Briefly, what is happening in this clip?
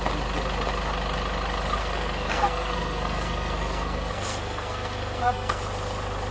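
Pickup truck engine idling: a low steady rumble, with faint voices in the background.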